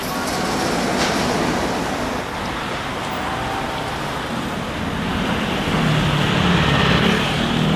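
A road vehicle running: a steady rumble of engine and road noise that swells about five and a half seconds in.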